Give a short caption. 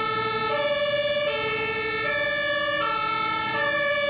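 Two fire engines' German two-tone sirens (Martinshorn), sounding together out of step, each alternating between a high and a low note and growing louder as the trucks approach.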